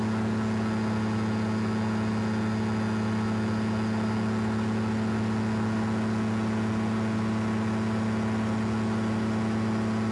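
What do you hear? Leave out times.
Caprice 21 ultralight's engine and propeller droning steadily in cruise flight, heard from the cockpit.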